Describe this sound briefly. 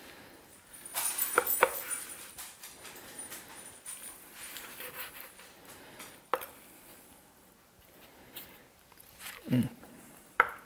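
A knife cutting through smoked beef short ribs and knocking against a wooden cutting board: a few scattered sharp taps over a quiet background.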